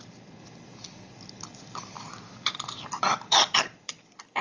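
Mouth sounds of a person biting into and chewing a jelly fruit candy: quiet at first with faint clicks, then several short, noisy bursts in the second half and a louder one near the end.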